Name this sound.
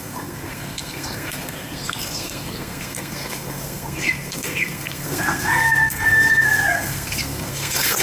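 rooster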